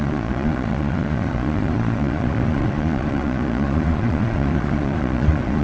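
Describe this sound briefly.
1991 Eastern Electric 20-inch box fan (a rebadged Lasko 3723 with a three-speed Marco motor) running.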